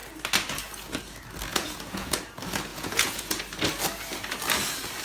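Gift wrapping paper crinkling and tearing in irregular rustles and crackles as a present is pulled open by hand.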